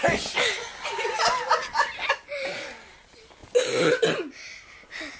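Laughter and voices in two bursts, the first about half a second in lasting some two seconds, the second and loudest about three and a half seconds in.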